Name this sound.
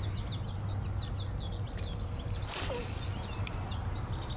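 fishing rod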